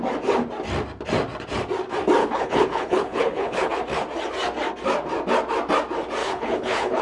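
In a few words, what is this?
rasp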